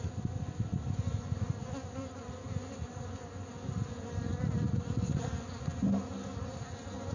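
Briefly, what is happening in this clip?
Honeybees buzzing around the hive, a steady hum throughout.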